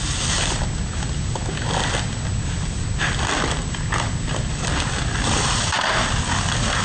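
Heavy paper sack of dry ready-mix concrete crinkling and rustling as it is handled and tipped over a plastic bucket, in short scattered crackles with one louder crunch about five and a half seconds in.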